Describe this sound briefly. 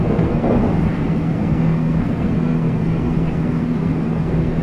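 JR West 225 series electric multiple unit running at a steady speed, heard from inside the car: a continuous rumble of wheels on rail with a low steady hum, and a few single knocks from the track.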